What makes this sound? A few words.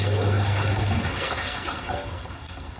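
electric hum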